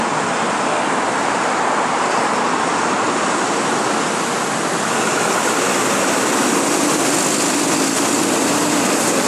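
Steady road and wind noise from a moving vehicle, a rushing hiss with no clear engine note, growing louder about five and a half seconds in.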